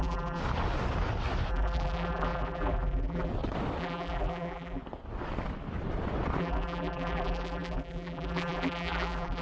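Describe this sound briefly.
Wind buffeting the action camera's microphone during a fast ski descent, a heavy rumble, with the hiss of skis scraping over snow swelling at each turn.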